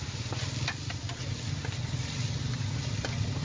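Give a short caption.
Shredded cabbage, bean sprouts and chives sizzling on a hot flat griddle while a metal spatula scrapes and clicks against the metal surface.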